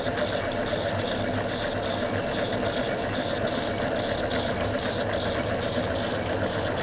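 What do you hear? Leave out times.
Drummond lathe running under power, its gear train and drive giving a steady mechanical whir while it turns a brass bar.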